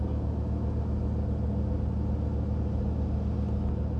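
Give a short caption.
Cargo ship's engine drone heard on board: a steady low hum with several fixed tones.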